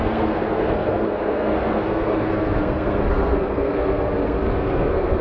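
Airbus A400M's four Europrop TP400 turboprop engines and scimitar propellers running on the runway: a steady propeller drone with several held tones.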